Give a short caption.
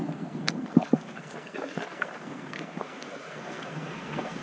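Paddle strokes and water splashing and rushing around an inflatable kayak running downstream through riffles.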